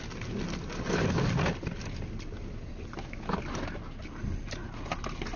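Plastic bag rustling as it is handled, loudest about a second in, then a quiet cab with a few faint clicks and handling sounds over a low steady hum.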